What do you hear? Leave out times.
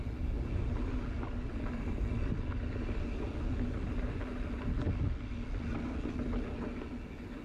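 Mountain bike rolling along a dirt trail: wind rush on the bike-mounted or body-worn microphone over rolling tyre noise, with a steady hum.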